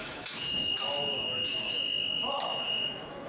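Longswords clashing in a fencing exchange: two sharp strikes about half a second apart, then a few lighter clacks, with short shouts. A steady high-pitched tone begins about half a second in and holds for nearly three seconds before cutting off.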